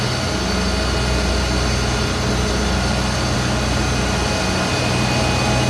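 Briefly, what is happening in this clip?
Dunham-Bush air-cooled screw heat pumps running, a steady machine hum from their screw compressors and condenser fans with several held tones over a low rumble.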